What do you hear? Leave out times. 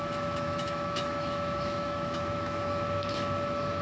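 Multipro TIG 200A-SA IGBT DC inverter welder switched on and idling: a steady hum with a high whine, and a few faint ticks.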